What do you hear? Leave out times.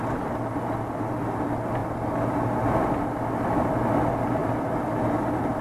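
Steady engine and road noise of a vehicle driving, a low even hum.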